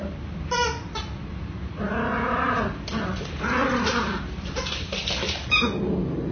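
Squeaky dog toys squeaking as schnauzer puppies chew and tug at them. There is a short squeak about half a second in, two longer drawn-out squeaks in the middle, and a sharp high squeak near the end, with some clicking between them.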